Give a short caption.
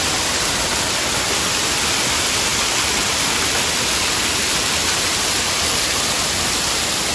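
Waterfalls.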